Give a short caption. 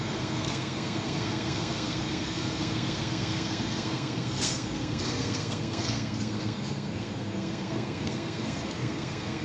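Mercedes-Benz OC500LE diesel bus heard from inside the cabin while under way: a steady engine drone with road noise.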